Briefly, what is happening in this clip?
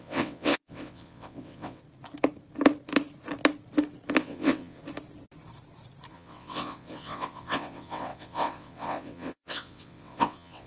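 Close-up ASMR chewing and mouth sounds.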